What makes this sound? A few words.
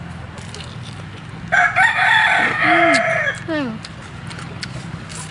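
rooster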